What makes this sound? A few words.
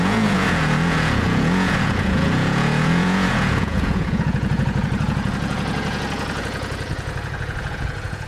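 motorcycle engine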